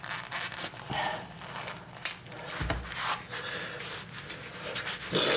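Utility knife cutting and scraping at the edge of a linoleum patch, a run of short, irregular scratchy strokes, trimming back a puckered ridge. A louder rubbing rustle comes near the end.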